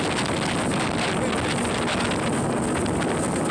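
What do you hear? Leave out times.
Motorboat engine running steadily under way, mixed with heavy wind buffeting the microphone.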